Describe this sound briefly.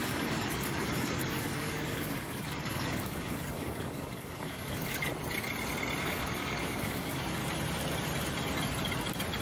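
Heavy truck engines running steadily at low speed as the trucks roll slowly past.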